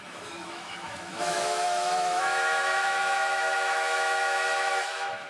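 A steam locomotive's whistle sounds one long blast of about four seconds. It starts with a rush of steam and steps slightly up in pitch about half a second in, over the rumble of passenger coaches rolling past.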